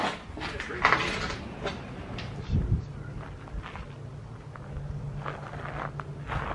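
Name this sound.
footsteps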